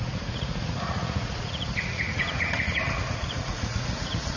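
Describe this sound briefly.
Short high-pitched animal calls and quick chirpy trills over a steady low rumble.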